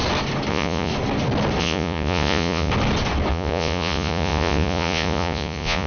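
Rally car driven hard on a gravel stage, heard from inside the cabin: loud engine and road noise with frequent short clatters from the gravel.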